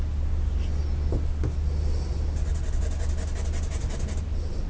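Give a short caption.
Charcoal stick scratching and hand rubbing across sketchbook paper as charcoal marks are drawn and smudged, faint.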